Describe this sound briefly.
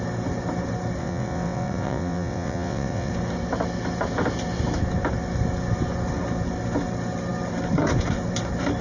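Light knocks and clicks of wiring being handled and tucked into a boat's battery compartment.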